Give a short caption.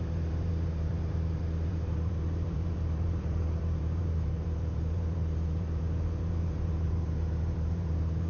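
Cessna 172M's four-cylinder Lycoming engine and propeller in flight, heard inside the cabin as a steady, unchanging drone with a low hum and wind hiss.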